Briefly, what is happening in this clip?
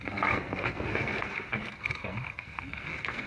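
Small hand tool scraping and picking at rock and loose stone chips in a crystal pocket, giving irregular clicks and scratches.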